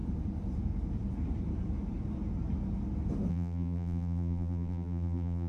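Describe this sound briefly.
Interior noise of a moving Pesa Elf electric multiple unit: a steady low rumble of wheels on rail with a low hum, and a few faint clicks.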